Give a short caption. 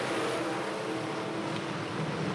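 A pack of street stock race cars' V8 engines running hard together on a dirt oval.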